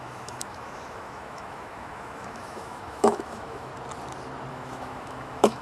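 A man drinking from a plastic sports-drink bottle: a faint steady background hum, with two short swallowing sounds, about three seconds in and again near the end.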